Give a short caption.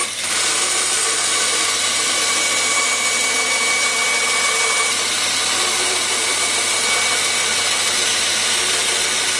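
Band saw running steadily as its blade cuts through a Kydex plastic sheet.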